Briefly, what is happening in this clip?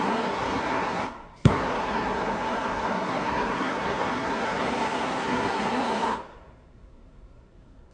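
Handheld gas blowtorch flame hissing steadily while heating a copper pipe joint for soldering.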